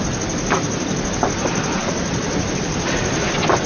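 Steady, high chirring of crickets in the dry scrub, with a few short, soft crinkles of a paper document being handled, two of them near the end.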